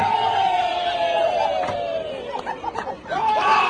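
Several men's voices shouting one long held call together, its pitch sagging slowly over about three seconds, then breaking into short shouted calls near the end: waiters' group chant for a dessert celebration.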